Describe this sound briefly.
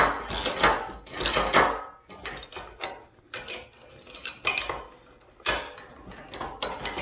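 Metal clattering and rattling of a steel strut-channel rail and its hardware as it is handled and worked by hand.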